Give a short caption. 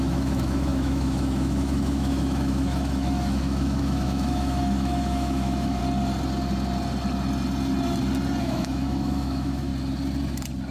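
Bobcat stand-on mini track loader's diesel engine running steadily under hydraulic load as the machine pulls a chained ficus hedge stump.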